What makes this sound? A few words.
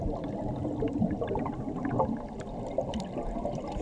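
air bubbles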